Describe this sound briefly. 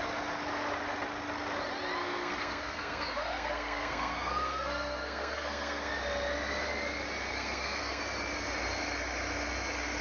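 Tractor engines running during maize silage hauling, with several rising whines as tractors pull away and speed up, over a steady hum and a low rumble.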